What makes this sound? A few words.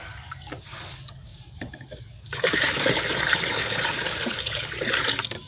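water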